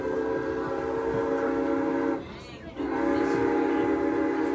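Steam whistle of Strasburg Rail Road's Norfolk & Western 4-8-0 locomotive No. 475 blowing two long blasts with a short break between them. The blasts are loud and hold a steady pitch.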